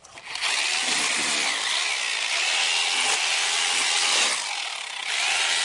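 Power drill with a hole saw boring through brick, grinding under load from about half a second in. It eases off briefly about four and a half seconds in, then bites again.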